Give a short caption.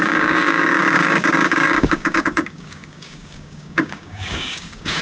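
Spinning fishing reel being cranked in two spells, a steady whirring as line is retrieved.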